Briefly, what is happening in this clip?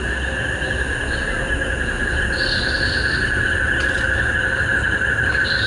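Insects chirring.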